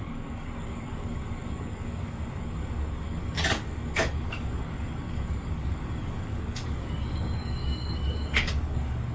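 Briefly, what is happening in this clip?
Forchbahn light-rail train heard from the driver's cab: a steady low rumble with occasional sharp clicks.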